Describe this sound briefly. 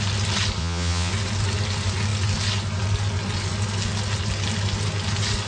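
Pork pieces sizzling in their own rendered fat in a nonstick wok, a steady frying hiss, while a spatula scoops them out with a few brief scrapes against the pan. A steady low hum runs underneath.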